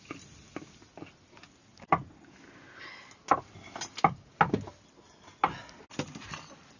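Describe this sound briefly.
Hafted stone pestle pounding and grinding a wet tomato-and-chili sauce in a stone mortar: irregular knocks and scrapes of stone on stone through the mash.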